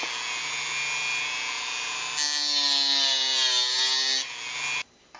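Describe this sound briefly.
Handheld rotary tool with a small grinding stone running at high speed and grinding notches into the tip of a bamboo dip pen. The motor whine wavers in pitch, with three spells of gritty grinding when the stone bites.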